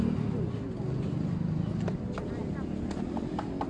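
Crowd chatter with a motor vehicle engine running close by, and a few sharp cracks in the second half.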